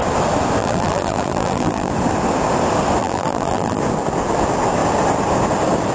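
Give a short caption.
Heavy surf from a storm-driven sea breaking on rocks and a seawall.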